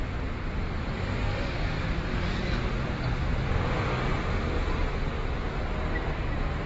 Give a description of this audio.
Walking on the road （ZhongShan N.Rd.）from Jinzhou St to Nanjing E. Rd., Traffic Sound, Binaural recordings, Zoom H4n + Soundman OKM II